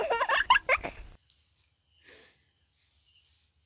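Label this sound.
laughter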